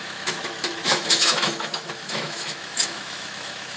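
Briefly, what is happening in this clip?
Backhoe loader's diesel engine running steadily as its digging arm tears a tree out by the roots.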